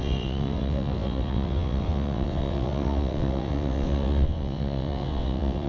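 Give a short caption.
Steady road traffic noise from passing vehicles, mixed with indistinct voices.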